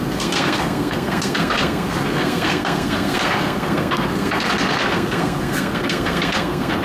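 A large folded paper certificate being unfolded and opened out by hand: irregular rustles of stiff paper, over a steady low room hum.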